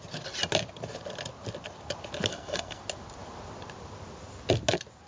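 Circuit boards clicking and clattering against each other and a plastic tub as a hand rummages through them and lifts one out, with a louder clatter near the end.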